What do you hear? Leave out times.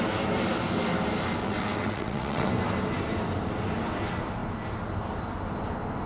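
Delta Boeing 757-200 twin-engine jet taking off at full thrust.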